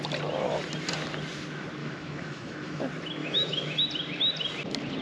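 A bird calling a quick run of short, high chirps for about a second and a half, starting about three seconds in.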